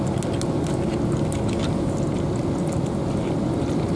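Two cats eating dry kibble from plastic trays: irregular small crunching clicks of chewing, over a steady low hum.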